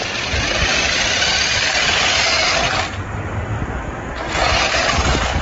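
Rhybor electric remote-control car running on asphalt, a high whirring of its motor and gears with tyre noise, dropping away for about a second a little after three seconds in and then picking up again.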